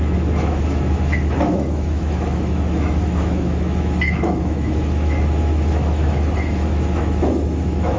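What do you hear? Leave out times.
Heavy steel anchor chain clanking as it comes down into the chain locker while the anchor is heaved up, links knocking against one another in irregular clanks with small metallic pings, over a steady low machinery hum.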